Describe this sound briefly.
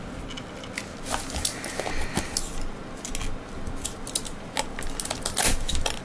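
Clear plastic shrink-wrap being torn and crinkled off a sealed trading card box.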